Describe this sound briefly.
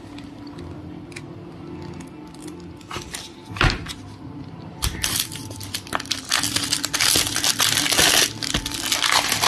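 Plastic shrink-wrap being picked at, torn and crinkled off a cardboard chocolate box.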